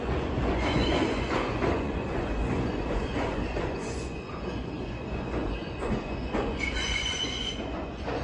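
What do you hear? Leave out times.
R142 subway train pulling out of an underground station and running past the platform, a steady noise of steel wheels on rail with several brief high wheel squeals.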